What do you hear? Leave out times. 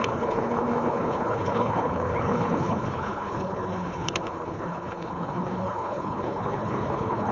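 Rad Power RadRover 5 e-bike under way: steady tyre and riding noise with a faint even hum from the hub motor.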